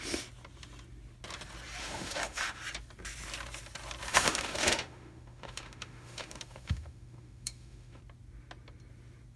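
Paper rustling and crinkling in irregular bursts as packing paper and a sheet of watercolour paper are handled on a tabletop, loudest about halfway through. After that it goes quieter, with a few light clicks and one soft knock.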